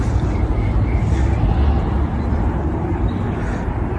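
Outdoor background noise: a steady low rumble, with a few faint high chirps, likely birds, in the first second or so.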